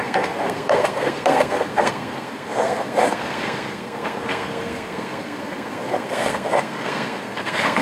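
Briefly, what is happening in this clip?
A paintbrush stroking acrylic paint onto stretched canvas in irregular, scratchy crisscross strokes.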